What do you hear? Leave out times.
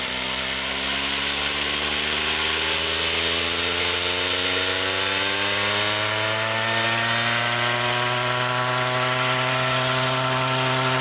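The 100 cc engine of a homemade coaxial RC helicopter running with both rotors turning.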